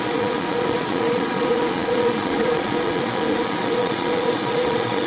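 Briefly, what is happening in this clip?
Standing British Rail Class 92 electric locomotive with its on-board equipment running: a steady electrical hum and whine with a slightly pulsing tone.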